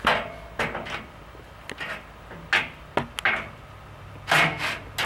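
A steel bed-frame center support being handled and slid to length, with scattered metal clicks and knocks. The sharpest click comes about three seconds in, and there is a louder clatter near the end.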